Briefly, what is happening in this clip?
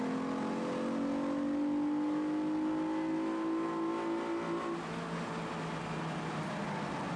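Ford Contour race car's engine, heard from inside the cabin, pulling hard with its pitch rising steadily through the revs over a haze of wind and road noise.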